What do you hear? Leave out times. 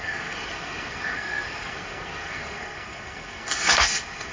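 Compressed-air capsule gun going off.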